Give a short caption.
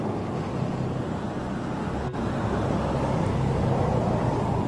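Steady low rumbling background noise.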